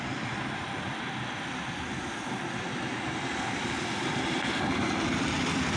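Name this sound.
vehicle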